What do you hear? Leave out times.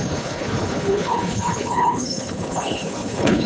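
PAZ-32054 bus with its ZMZ-5234 V8 petrol engine approaching and pulling in to the stop, growing louder as it comes near.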